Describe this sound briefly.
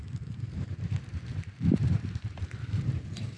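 Wind buffeting the microphone.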